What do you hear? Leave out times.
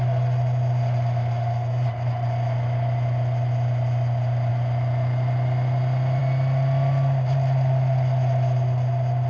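Skip Barber open-wheel formula race car's engine running at steady revs, heard from the onboard camera, its note holding at one pitch with only slight dips.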